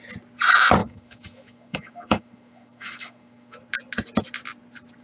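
Fingers scraping and prying at a tightly packed black hockey card box to work the cards out: short rubbing swishes and several sharp taps and clicks, the loudest a swish ending in a knock about a second in.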